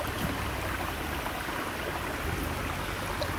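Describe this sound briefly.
Shallow creek water running steadily over stones.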